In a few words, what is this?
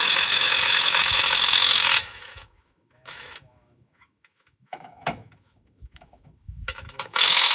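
ratchet wrench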